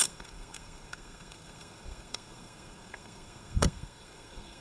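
Scattered light clicks of a hand ratchet driving a screw through a metal strap hinge into a wooden gate post. There is a sharp click just after the start and a heavier knock a little before the end.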